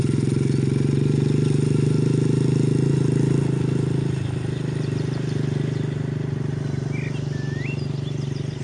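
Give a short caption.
Honda CRF110F pit bike's small single-cylinder four-stroke engine running as it is ridden, its note shifting up and down with the throttle.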